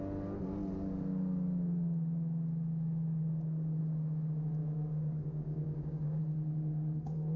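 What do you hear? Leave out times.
Honda Integra DC2's four-cylinder engine heard from inside the cabin, under load with a steady drone. Its pitch climbs several times as it revs up, dipping briefly between climbs.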